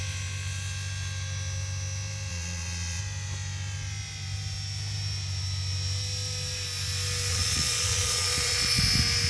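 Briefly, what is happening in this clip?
Electric motor and propeller of an Eachine Mini Cessna model plane whining in flight.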